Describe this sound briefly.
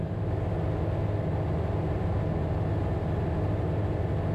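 Comco Ikarus C42B ultralight aircraft in cruise flight: a steady, even engine and propeller drone heard from inside the cockpit.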